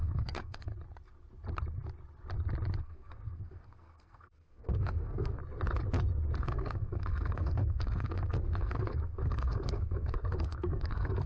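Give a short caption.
Outrigger canoe (va'a) driven hard from a standing start: water rushing and splashing past the hull-mounted microphone under a heavy low rumble, with the quick paddle strokes cutting in as splashes and knocks.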